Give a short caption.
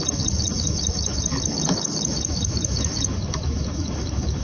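Insect trilling.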